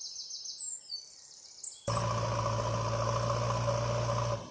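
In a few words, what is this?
engine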